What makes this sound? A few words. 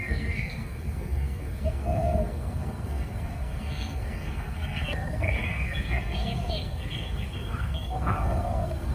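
birds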